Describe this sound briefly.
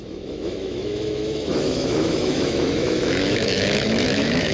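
Motocross bike engines running and revving, a Honda dirt bike's engine loudest. Its pitch climbs in repeated sweeps as it accelerates up through the gears.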